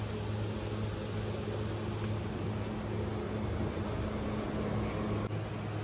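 A car running with a steady low hum; one part of the hum drops away about five seconds in.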